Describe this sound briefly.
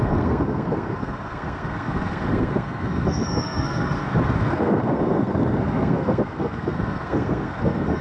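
Hein-Werner C12HD crawler excavator's diesel engine running under load with its hydraulics working as the machine moves, the sound rising and falling.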